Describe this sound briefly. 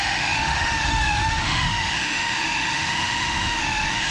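GEPRC Cinelog35 6S cinewhoop quadcopter in flight: its brushless motors and ducted propellers make a steady high whine that wavers in pitch as the throttle changes.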